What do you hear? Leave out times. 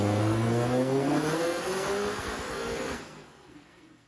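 Turbocharged 2.1-litre EJ20 stroker flat-four of a Subaru Impreza GC8 pulling on a chassis dyno, its pitch climbing steadily as the revs rise under load.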